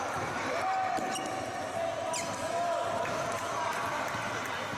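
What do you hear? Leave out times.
A celluloid table tennis ball clicking back and forth in rallies, struck by rubber-faced paddles and bouncing on the table, over continuous voices and background noise in a large hall.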